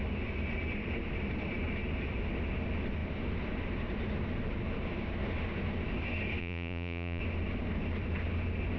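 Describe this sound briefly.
Steady running noise of a Tokaido Shinkansen bullet train heard inside the passenger cabin.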